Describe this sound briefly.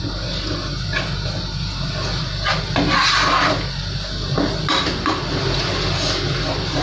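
Metal spoon stirring a thickened cream sauce in a pot, with irregular scrapes and clinks against the pot's side and bottom over a low steady hum.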